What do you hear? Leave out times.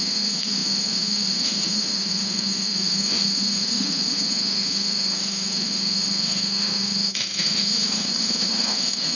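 Steady, shrill chorus of crickets holding two continuous high tones over a low, steady hum, with a few faint clicks scattered through.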